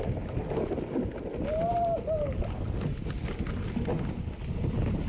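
Mountain bike rattling and knocking over rough trail, with wind buffeting the microphone. There is a brief squeal that rises and falls about two seconds in.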